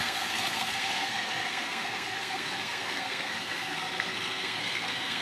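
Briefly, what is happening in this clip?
Sawmill band saw running.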